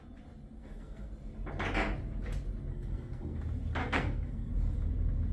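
Elevator car travelling between floors: a steady low rumble that grows louder about one and a half seconds in, with a few short louder noises over it roughly every second or two.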